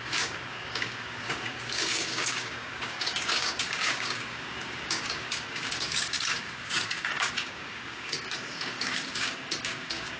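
Someone eating freshly marinated Kona crab: irregular crunching and sharp clicks throughout.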